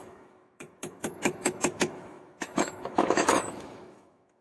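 A steel wrench clicking against the brass clamp nut of a tractor battery terminal as the nut is worked: a single click at the start, then a quick run of sharp metallic clicks about five a second, and a louder, denser cluster about three seconds in.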